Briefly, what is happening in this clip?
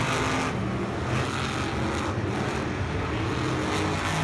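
Several monster trucks' supercharged V8 engines running and revving together, their pitch rising and falling again and again over a continuous loud rumble.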